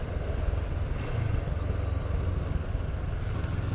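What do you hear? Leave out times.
CFMOTO 650NK's 649 cc parallel-twin engine running steadily while the bike is ridden, with wind and road noise over it.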